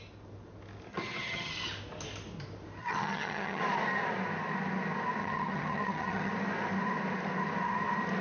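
Thermomix TM6 kitchen machine motor starting about two and a half seconds in and running steadily as it mixes bread-roll dough in its bowl: a low hum with a steady high whine. Before it come a click and a short mechanical whirr.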